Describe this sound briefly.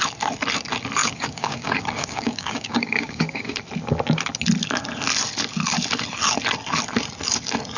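Close-miked biting and chewing of McDonald's Chicken McNuggets: the crisp fried batter crunches and moist chewing clicks keep on throughout.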